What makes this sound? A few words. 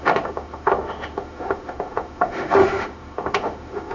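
power drill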